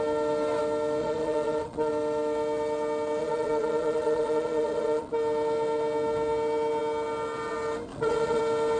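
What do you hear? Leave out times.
Alco WDM-3D diesel locomotive's horn heard from inside the cab at speed, over the steady running noise of the diesel engine and wheels on track.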